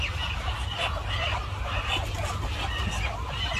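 A flock of poultry calling, many short overlapping calls throughout, over a steady low rumble.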